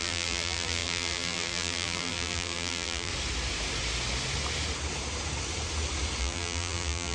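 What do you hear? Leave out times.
Water spraying from a garden hose and falling onto a lily pond and plants, a steady hiss.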